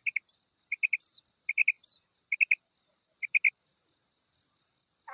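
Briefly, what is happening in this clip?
Female common quail (batair) calling.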